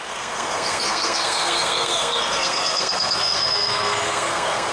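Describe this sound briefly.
Songbirds singing in two bursts of high, quick trills and falling notes, each ending in a held whistle, over a steady outdoor background hiss.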